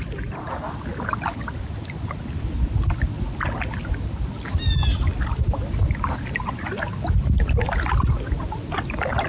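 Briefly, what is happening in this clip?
Paddle strokes of an inflatable kayak: water splashing and dripping off the paddle blades.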